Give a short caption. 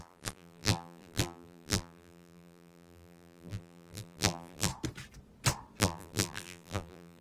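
Clear pearly slime squeezed and pressed by hand, with trapped air popping out in a fast, irregular series of sharp clicks and snaps.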